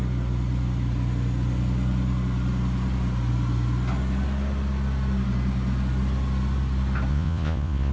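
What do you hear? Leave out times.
Excavator's diesel engine running steadily, its pitch dipping and recovering several times as the hydraulics take load. Scattered sharp cracks and knocks of the house structure being broken apart.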